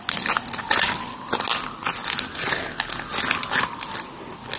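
Glue-and-borax slime squeezed and kneaded by hand, giving irregular sticky clicks and crackles.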